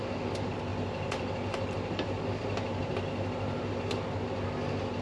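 Knife clicking faintly on a cutting board while peeled tomatoes are cut into quarters, about seven light, irregular ticks. Under it runs a steady low hum.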